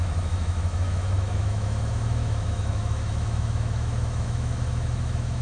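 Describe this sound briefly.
International 5488 tractor's six-cylinder 466 cubic inch turbo diesel running steadily under load while pulling field equipment.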